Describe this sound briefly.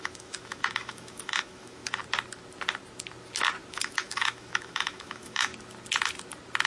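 A quick, irregular series of small sharp clicks as a precision screwdriver works the tiny screws inside an opened Xiaomi Mi A3 smartphone.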